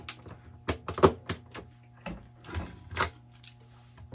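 Socket and ratchet wrench being worked on a nut on a battery bus bar: a handful of irregular metallic clicks and knocks, the loudest about a second in.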